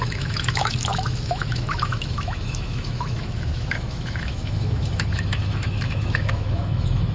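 Small plastic toy tractor being swished in a plastic tub of water and lifted out, with light splashing and then water dripping and trickling back into the tub, over a low steady hum.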